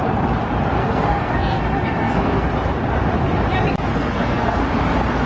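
Steady, loud city street traffic noise: the running of engines and tyres of vehicles on the avenue.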